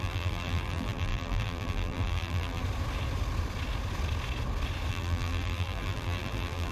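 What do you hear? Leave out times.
Freefall wind rushing over a camera microphone during a skydive: a loud, steady rush with a heavy low rumble.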